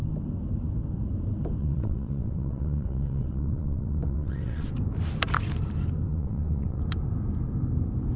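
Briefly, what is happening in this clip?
Wind buffeting the microphone on a kayak at sea: a steady low rumble.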